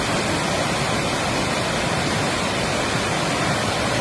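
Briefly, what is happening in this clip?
Steady rushing of a swollen flood river pouring through a weir, an even unbroken wash of water noise with no distinct impacts.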